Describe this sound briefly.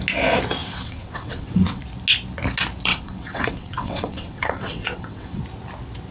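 Close-miked eating sounds of oat fufu and bitterleaf soup eaten by hand: wet chewing and mouth clicks coming irregularly, over a steady low hum.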